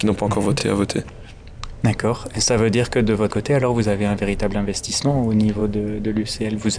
Centre, Ottignies-Louvain-la-Neuve, Belgique - Social elections
Julien Barreau is the main representative of a social list called Geronimo. This list defends students rights nearby the rector.
Ottignies-Louvain-la-Neuve, Belgium, 18 March 2016